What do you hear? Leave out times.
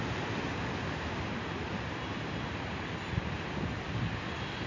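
Ocean surf breaking on a rocky shore: a steady, unbroken rush of waves with wind.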